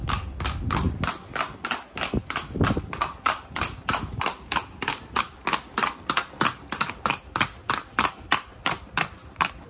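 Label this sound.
horse hooves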